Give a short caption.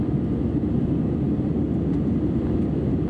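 Steady cabin noise inside an Airbus A320-200 climbing after takeoff: the even, low roar of the engines and the airflow past the fuselage, unchanging throughout.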